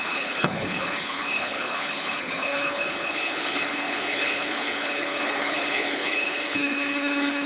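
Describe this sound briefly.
Makita DCL180 18V cordless stick vacuum running steadily with a high whine as it cleans.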